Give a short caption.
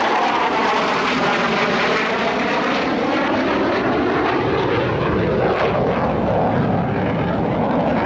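An F-15E Strike Eagle's twin jet engines running at high power in afterburner during a hard banking turn. The noise is loud and steady.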